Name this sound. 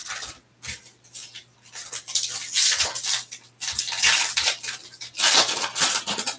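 card pack wrapper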